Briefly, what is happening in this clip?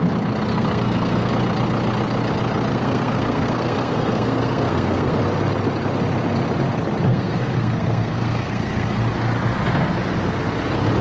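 John Deere 5085E's four-cylinder turbo diesel running steadily while the loader bucket is raised and lowered, with a few short knocks along the way.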